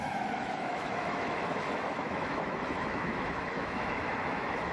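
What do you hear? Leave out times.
Indian Railways express train running through at speed: the tail of a train passing.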